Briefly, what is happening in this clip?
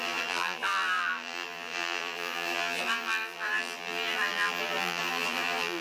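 Electric countertop blender running steadily as it purees guava into juice.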